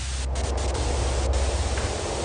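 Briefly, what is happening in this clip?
Television static hiss, with a few brief cut-outs, over a steady deep rumble.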